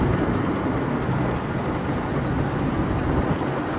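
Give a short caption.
Inside the cabin of a 2005 Fiat Punto II with its 1.2-litre, 60 hp four-cylinder petrol engine, driving along: a steady low engine drone mixed with tyre and road rumble.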